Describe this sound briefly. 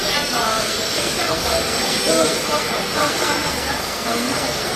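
Several people talking in a language the recogniser could not write down, over a steady low background hum.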